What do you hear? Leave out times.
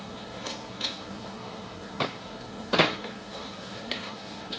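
Scattered hard-plastic knocks and clacks: handheld Milwaukee pH and ORP meters set down and slid on a countertop and their electrode probes knocked against a glass and a plastic container. About eight separate knocks.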